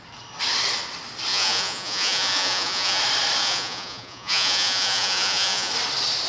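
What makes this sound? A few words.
RC car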